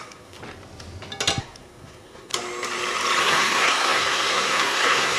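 A KitchenAid electric hand mixer is switched on about halfway through and runs steadily, its beaters whipping heavy cream in a bowl. A few light clicks come before it starts.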